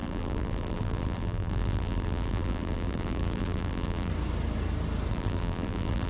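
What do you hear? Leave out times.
Amphibious all-terrain vehicle's engine running steadily under way, an even loud drone with a low hum underneath.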